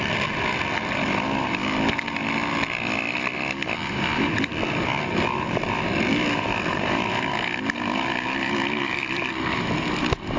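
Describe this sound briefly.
Kawasaki KFX450R racing quad's single-cylinder four-stroke engine under hard throttle, its pitch repeatedly climbing and dropping back through the gears, heard from on board the machine, with other racing ATV engines in the mix.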